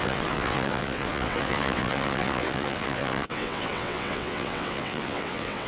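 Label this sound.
rain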